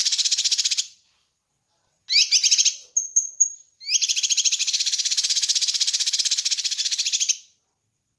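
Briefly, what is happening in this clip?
Caged cucak kinoi, a leafbird, singing in bursts.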